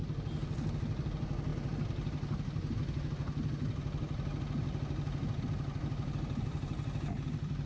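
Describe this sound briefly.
Triumph Scrambler 400's single-cylinder engine idling steadily in stop-and-go traffic.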